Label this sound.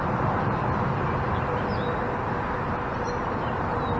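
birds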